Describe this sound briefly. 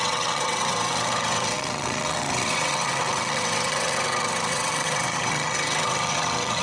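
Scroll saw running steadily, its reciprocating No. 7 modified-geometry blade cutting a curved outline through a wooden board as it is fed and turned by hand, with a fast even rattle under a steady motor hum.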